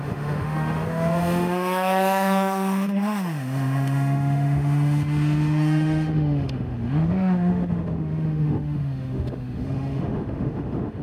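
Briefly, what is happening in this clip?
Mitsubishi Colt rally car's engine at full throttle, climbing in pitch as it accelerates.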